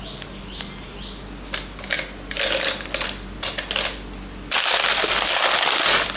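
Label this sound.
plastic bag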